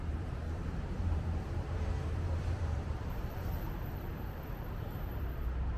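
Steady low rumble of road traffic, the even outdoor street ambience of a busy roadside.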